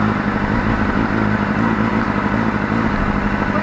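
Honda CBR600RR's inline-four engine idling steadily, with an even low hum.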